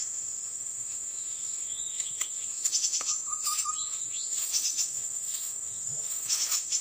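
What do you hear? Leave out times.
Insects droning steadily at a high pitch.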